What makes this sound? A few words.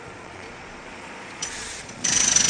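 power tool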